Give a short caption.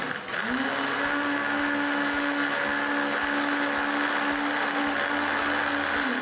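Countertop blender puréeing a thick mung bean and vegetable soup.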